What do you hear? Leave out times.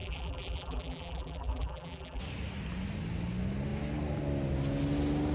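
Road traffic passing on a wet road.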